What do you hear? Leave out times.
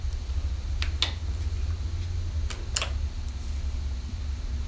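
Sticky black magnetic slime made from glue, liquid starch and iron filings being kneaded and pulled by hand on a tabletop, giving a handful of short, sharp sticky clicks and pops as it pulls away from the fingers and surface. The slime is still sticky and needs more liquid starch. A steady low hum runs underneath.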